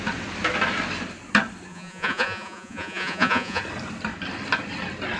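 Masala gravy sizzling in a large aluminium cooking pot as it is stirred, with sharp scrapes and knocks of a ladle against the pot, while it cooks until the oil rises to the top. The sound cuts in after half a second of silence.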